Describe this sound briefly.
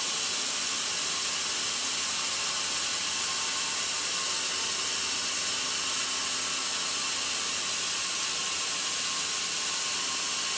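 Band sawmill blade running through a mahogany log, cutting it lengthways into a plank: a steady, even hiss of the band and its drive.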